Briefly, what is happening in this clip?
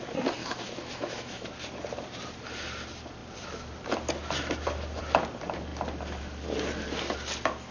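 Scattered light clicks, taps and rustles of hands handling an opened plastic coffee maker while pushing a loose rubber water hose back onto its fitting, the hose whose slipping off caused the leak.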